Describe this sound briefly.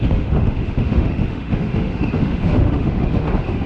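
Passenger train running at speed, heard from inside a carriage at the window: a steady rumbling rush with a repeated clatter of wheels over the rail joints.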